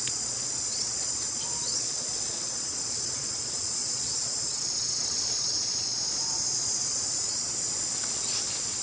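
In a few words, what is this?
insects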